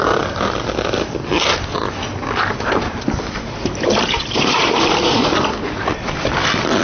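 Damp sponge float wiped in repeated strokes across freshly grouted mosaic tiles, a faint wet rubbing swish. This is the clean-wash stage of grouting, taking the grout haze off the tile faces.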